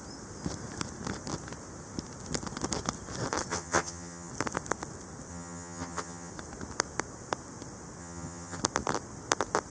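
Irregular small clicks and taps, bunched in two clusters, over a steady hiss.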